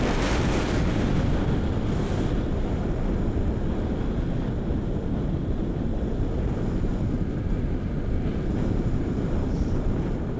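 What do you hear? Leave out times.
Wind buffeting a camera microphone in paragliding flight: a steady low rumble of rushing noise that swells in gusts several times.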